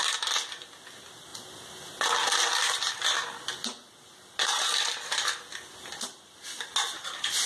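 Ice cubes rattling in a bowl and being dropped into a glass of milkshake: three spells of clattering, then a couple of single clicks near the end.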